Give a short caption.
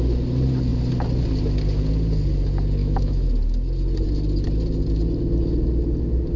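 A Jeep driving, heard from inside the cabin: a steady low rumble of engine and tyres.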